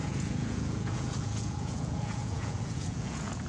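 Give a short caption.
A motor vehicle's engine running close by.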